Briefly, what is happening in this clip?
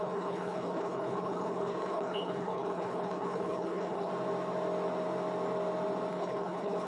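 A steady mechanical hum made of several constant tones, with no change in pitch or level.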